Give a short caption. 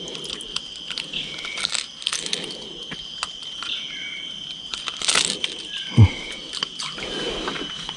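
Steady high insect drone under scattered sharp clicks, rustles and crunching handling noises.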